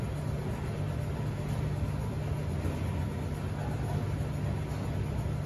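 Commercial front-loading washing machine on its final spin, the drum turning at high speed with a steady low rumble.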